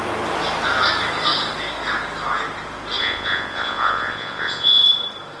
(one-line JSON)
{"title": "berlin: bürknerstraße - bring it back to the people: nearby aporee project room", "date": "2012-09-05 22:15:00", "description": "transistor radio on the pavement during udo noll's pirate radio transmission of the aporee john cage birthday event on fm 98,8 and the performance of 4'33 at aporee project room (here you hear excerpts of the film \"4 american composers. vol. 1: john cage\" directed by peter greenaway in 1983)\nbring it back to the people: september 5, 2012", "latitude": "52.49", "longitude": "13.42", "altitude": "45", "timezone": "Europe/Berlin"}